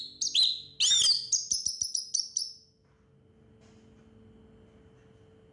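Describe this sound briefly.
Orange-headed thrush (anis merah) singing loudly in bursts of varied, fast whistled phrases.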